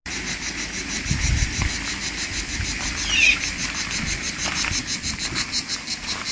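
Insects chirping in a fast, even pulse, with a short higher chirp about halfway through.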